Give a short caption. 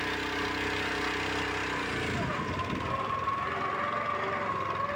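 Small single-cylinder Honda GX petrol engine driving a boat's long-shaft propeller, running steadily.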